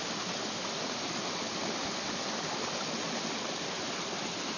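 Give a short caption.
Steady rain falling on a shallow stream and the leaves around it, an even hiss that holds unchanged throughout.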